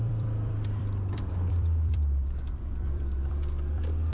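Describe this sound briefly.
Nissan 240SX with an aftermarket exhaust accelerating from inside the cabin.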